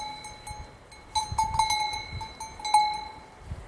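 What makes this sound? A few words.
cowbell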